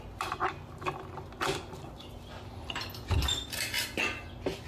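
Metal clinks and rattles of a breaker bar and 19 mm socket being handled and fitted onto a Honda engine's crankshaft pulley bolt, with a dull thump a little past halfway.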